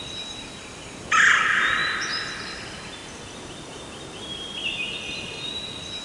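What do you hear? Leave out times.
Forest birds calling.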